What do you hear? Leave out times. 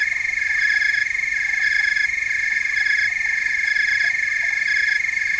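Steady high-pitched animal chorus: several overlapping shrill tones held without a break.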